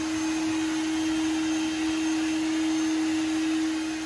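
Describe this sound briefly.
iLife B5 Max robot vacuum starting a cleaning run.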